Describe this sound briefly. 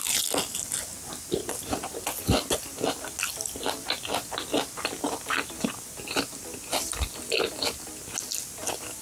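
Close-miked crunching and chewing of a crispy fried squash okoy fritter.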